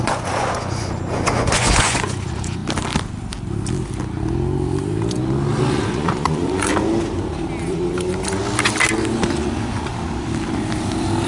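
A frightened motorcyclist breathing hard close to the microphone, over a motor vehicle engine running and accelerating, its pitch climbing several times. A couple of sharp knocks come in the first two seconds.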